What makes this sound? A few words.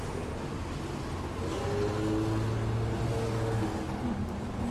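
road traffic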